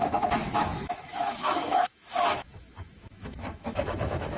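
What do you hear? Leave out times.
Graphite pencil scratching on drawing paper in quick, dense runs of sketching and hatching strokes, with a few short pauses.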